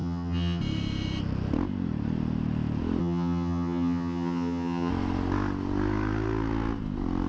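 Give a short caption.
Hero Xpulse 200 single-cylinder engine running through a Norifumi Noctus T5 aftermarket exhaust while riding. Its pitch rises and falls with the throttle and drops sharply several times, as at gear changes or when the throttle closes.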